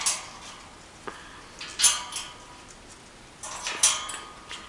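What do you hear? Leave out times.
An Eclectus parrot handling toys in its metal cage: scattered light clicks and metallic clinks at irregular intervals, a few of them ringing briefly.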